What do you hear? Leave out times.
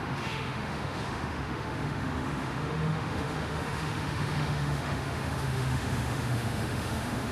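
Steady road traffic heard from above a multi-lane city street.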